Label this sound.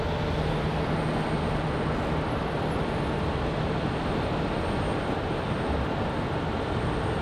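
jet aircraft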